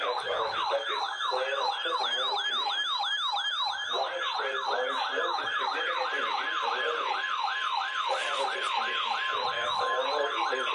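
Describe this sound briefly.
NOAA weather radio receivers sounding their alert sirens for a Winter Storm Warning.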